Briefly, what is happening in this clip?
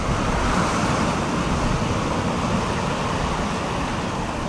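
Sea surging and washing over rocks at the shoreline.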